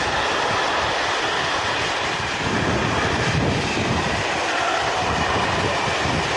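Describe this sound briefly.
A freight train of open steel wagons running past close by.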